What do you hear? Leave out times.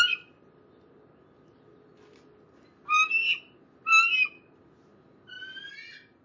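Bald eagles calling: repeated high-pitched, gull-like whistled calls and short chirps, some broken into a rapid chatter.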